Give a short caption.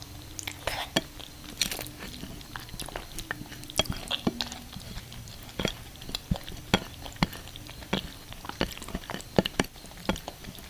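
Close-miked chewing of soft khichdi eaten by hand: a steady run of wet mouth clicks and lip smacks.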